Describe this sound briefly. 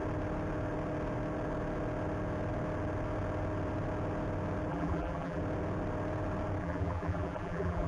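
Single-engine light aircraft's Rotax 912 flat-four engine and propeller droning steadily in flight, heard from inside the cockpit.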